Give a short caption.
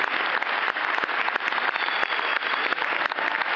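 Audience applauding steadily, many hands clapping without a break, as the cast takes its curtain-call bow.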